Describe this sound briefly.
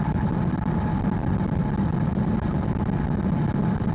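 Steady road and tyre noise heard inside the cabin of a 2020 Hyundai Ioniq Electric cruising at expressway speed. A faint steady whine sits above the low rumble.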